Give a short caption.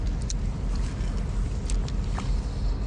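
Steady low rumble of wind buffeting the microphone, with a few faint clicks, probably from the spinning reel being worked.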